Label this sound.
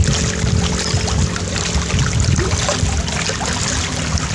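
boat engine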